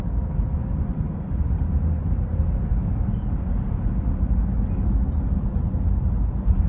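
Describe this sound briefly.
Steady road noise inside a moving car's cabin: tyre and engine rumble at a steady cruising speed, with a faint steady hum above it.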